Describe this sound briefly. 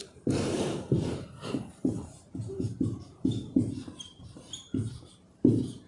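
Writing on a board.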